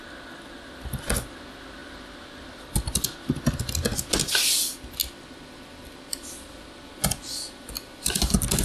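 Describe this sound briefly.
Typing on a membrane computer keyboard in irregular bursts of keystrokes with short pauses between them.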